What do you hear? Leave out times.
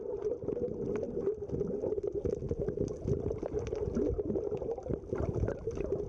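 Steady, muffled underwater noise recorded with the camera submerged, with many scattered short clicks.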